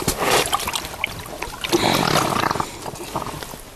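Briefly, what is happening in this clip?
Lake trout splashing and thrashing in the water of an ice-fishing hole as it is hauled up and out, with water pouring and dripping back into the hole.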